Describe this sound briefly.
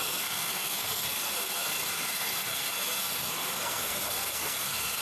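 Horizontal band sawmill running its blade through a log: a steady, unbroken sawing noise with a hiss and constant high tones.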